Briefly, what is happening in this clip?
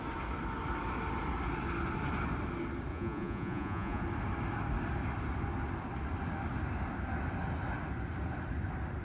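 Airbus A380-841's four Rolls-Royce Trent 900 turbofans at takeoff thrust during the takeoff roll and liftoff.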